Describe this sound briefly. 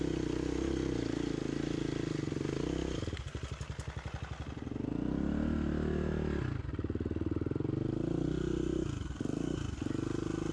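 Dirt bike engine revving hard under load up a slick, muddy hill climb, rising and falling with the throttle.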